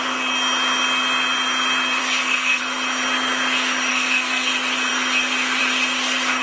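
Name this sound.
air blower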